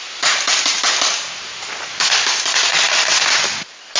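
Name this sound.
paintball marker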